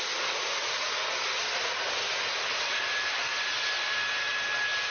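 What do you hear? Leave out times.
Embraer E190-E2 jet airliner's Pratt & Whitney geared turbofan engines running: a steady rushing jet noise.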